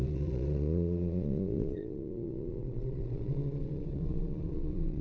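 Car engine accelerating hard, heard from inside the cabin: its pitch climbs, drops at a gear change about one and a half seconds in, then climbs again through the next gear.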